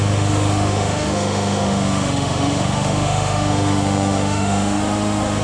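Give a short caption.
Homemade radio-controlled lawn mower's small engine running steadily as it mows tall grass.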